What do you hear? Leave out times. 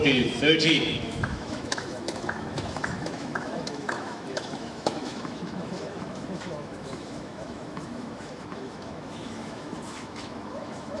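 Open-air tennis court between points, over a steady background noise.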